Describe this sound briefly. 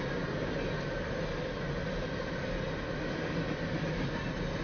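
Empty coal train's freight cars rolling past at a steady speed: a continuous rumble and rattle of steel wheels on the rails, heard from inside a car.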